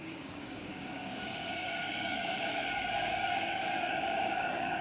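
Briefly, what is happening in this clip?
MTR East Rail line MLR electric train pulling out of the station and accelerating away.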